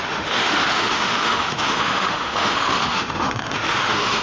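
Clear plastic bag wrapped over a miter saw crinkling continuously as it is handled and pulled off, strongest from about half a second in.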